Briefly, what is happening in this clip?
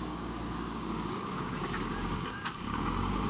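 JCB backhoe loader's diesel engine running steadily as the machine moves.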